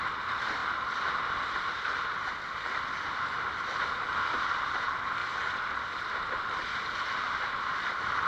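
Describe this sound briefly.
Water rushing and spraying past the hull of a Fanatic Ultra Cat longboard windsurfer under sail: a steady hiss with no break.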